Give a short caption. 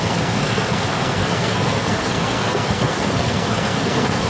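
Stream water rushing steadily, a loud even wash of running water.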